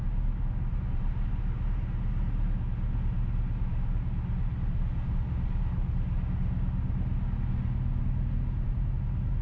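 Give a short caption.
Steady low rumble of a car driving at an even pace: engine and road noise heard from the moving car.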